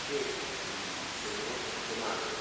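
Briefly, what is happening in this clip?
Steady recording hiss with faint, muffled speech heard on and off, too distant to make out.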